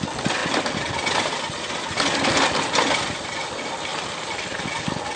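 TVS XL100 moped's small single-cylinder four-stroke engine running at low revs as it rolls downhill over a rough stony track, with irregular knocks and rattles from the bike jolting over stones.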